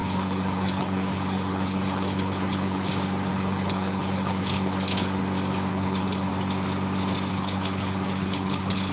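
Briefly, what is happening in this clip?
Mazda RX-7's naturally aspirated 13B twin-rotor rotary engine at a steady cruise through headers and straight pipes, heard from inside the cabin: an even, unchanging low drone. A few light clicks are scattered through it.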